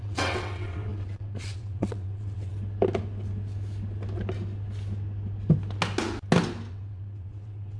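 Plastic clip-lock storage box full of LECA clay pebbles being handled, its lid pressed on and its latches snapped shut: a few separate knocks and clicks, with a quick run of sharp clicks a little after the middle.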